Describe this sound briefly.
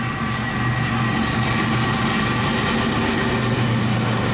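BNSF diesel-hauled freight train approaching.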